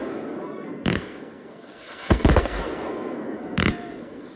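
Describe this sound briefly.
Fireworks going off.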